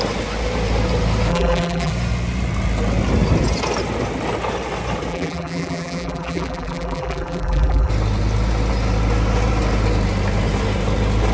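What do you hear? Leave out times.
Komatsu D20A bulldozer's diesel engine running steadily, swelling louder and easing off in several long stretches as it works.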